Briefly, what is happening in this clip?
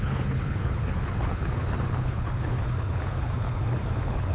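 Honda ST1300's V4 engine running under way, heard from the bike itself, its pitch rising and falling several times as the rider works the throttle, over a steady rush of road noise.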